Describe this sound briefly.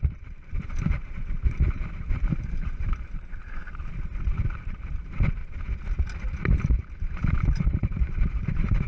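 Mountain bike ridden over a rough dirt singletrack: steady rolling noise with irregular knocks and rattles as the bike jolts over bumps, coming in clusters.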